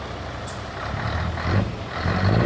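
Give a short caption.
Heavy trucks arriving in a convoy.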